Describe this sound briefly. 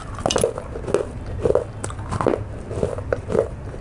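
Pieces of a fired terracotta clay pot being bitten and chewed, close to the mic.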